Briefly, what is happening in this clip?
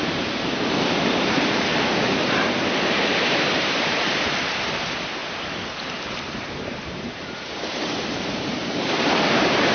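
Surf breaking on a shingle beach in a big swell, with wind buffeting the microphone.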